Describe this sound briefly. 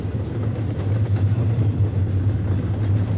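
Freight train of double-stack container well cars rolling steadily past over jointed rail, the wheels clicking over the rail joints under a continuous low rumble.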